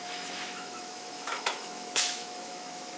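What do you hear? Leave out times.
Steady background hum with a few sharp clicks and knocks.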